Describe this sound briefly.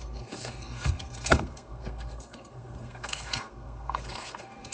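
Paper journaling cards and plastic page protectors being handled.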